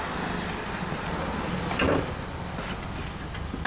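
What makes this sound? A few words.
car bonnet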